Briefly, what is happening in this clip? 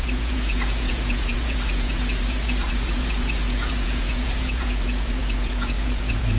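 Swiss FHF (Fontainemelon) 15-jewel pocket watch movement ticking, a faint, rapid, even tick of the running escapement, over a steady low hum.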